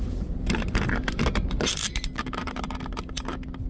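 Rapid, irregular clicks and scrapes over the steady low hum of a car engine.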